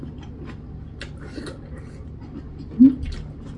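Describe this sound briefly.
A person eating: faint chewing with scattered light clicks of chopsticks and a spoon against bowls.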